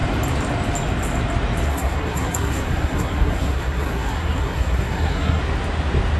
Matthesstr., Treptow, Berlin - wind in birches, traffic hum, ambience
corner Beermannstr. / Matthesstr., training venue for dogs, seemingly closed. wind in birch trees, traffic hum. this area will loose ground in favour of the planned A100 motorway.
Sonic exploration of areas affected by the planned federal motorway A100, Berlin.
(SD702, Audio Technica BP4025)
Berlin, Deutschland, European Union, 17 May 2013, 14:55